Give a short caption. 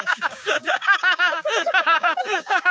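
Several men bursting into loud laughter together, rapid overlapping peals of laughter that start suddenly and keep going.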